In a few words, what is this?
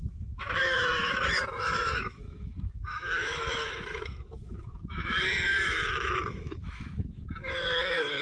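warthog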